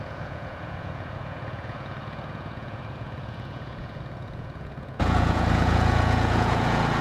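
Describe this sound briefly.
Farm tractor diesel engines running, heard in two cut-together clips.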